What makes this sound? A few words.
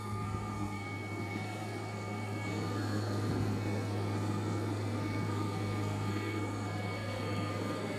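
vacuum cleaner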